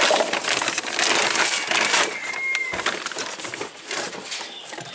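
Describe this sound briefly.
Dense, irregular crackling and rustling, with a few short bird calls in the background.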